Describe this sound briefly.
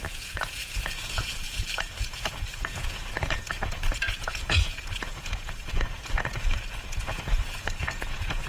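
Bicycle riding over dry leaves and pine needles: the tyres keep up a steady crackle, and the bike rattles with many irregular clicks and knocks over uneven ground.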